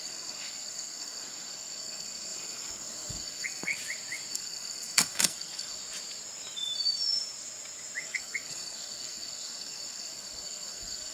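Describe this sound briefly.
Steady high-pitched drone of forest insects, in several pitches with brief gaps, with groups of short falling bird chirps a few times and a couple of quick trills.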